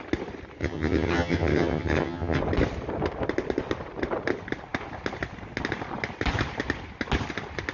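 Fireworks display: aerial shells bursting in quick succession, a dense run of bangs and cracks with several louder booms standing out.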